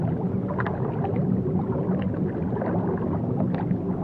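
Underwater ambience: a steady low water rumble with small bubbles popping and gurgling throughout.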